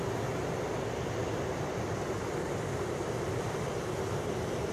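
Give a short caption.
Fast, churning flash-flood water in an overflowing creek, a steady rushing noise with no speech.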